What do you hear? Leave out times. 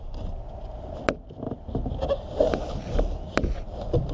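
Plastic interior trim panel of a van being pulled and worked loose by hand.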